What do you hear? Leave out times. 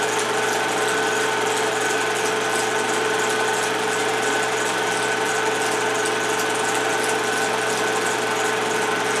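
Film projector running with a steady mechanical whir and a constant hum of two tones, unchanging throughout.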